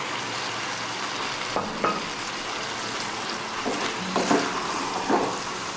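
Noodles and vegetables sizzling in gravy in a hot pan, stirred with a wooden spatula that knocks and scrapes against the pan a few times.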